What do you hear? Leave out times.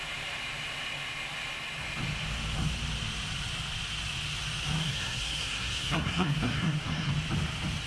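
South African Class 19D 4-8-2 steam locomotive with steam hissing steadily from around its cylinders.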